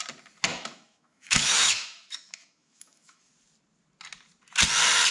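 Handheld power tool run in two short bursts about three seconds apart, spinning out two 8 mm bolts, with a few light clicks of the socket going onto the bolt before.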